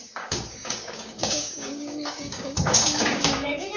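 People talking, with a few sharp knocks or taps in between.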